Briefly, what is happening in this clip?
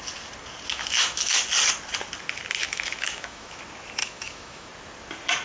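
Paper drip-bag coffee filter being torn open and unfolded, crisp crinkling and tearing in two bursts of rapid crackles.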